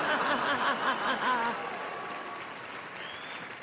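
Studio audience laughing and applauding in response to a punchline. The crowd of voices dies away after about two seconds, leaving applause that gradually fades.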